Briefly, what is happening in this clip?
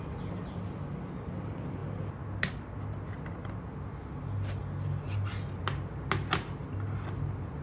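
Hands washing oyster mushrooms in water in a stainless steel bowl: sloshing and dripping.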